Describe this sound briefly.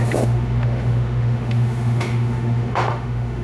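Eating ramen from a bowl: spoon clicks against the bowl and sips of broth.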